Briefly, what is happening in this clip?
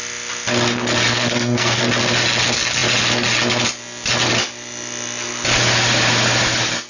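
High-voltage arc from a modified transformer (about 30,000 volts) drawn off the top of an electromagnet. A steady electrical hum is heard first.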